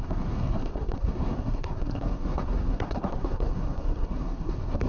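Wind buffeting the microphone of a Bajaj Dominar 250 motorcycle under way, a steady low rumble, with a few brief sharp clicks at about 1, 2 and 3 seconds in.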